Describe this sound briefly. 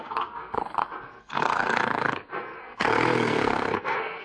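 Gorilla roaring and growling.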